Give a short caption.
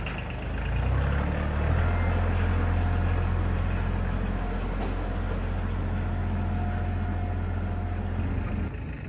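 Engine of a homemade log splitter running steadily at idle.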